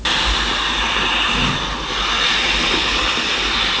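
Aerosol whipped-cream can hissing steadily as cream is sprayed from its nozzle, starting a moment in; faint.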